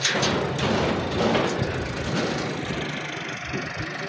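Diesel tractor engine idling steadily, with a couple of sharp clicks in the first half-second.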